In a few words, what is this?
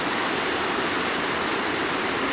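stream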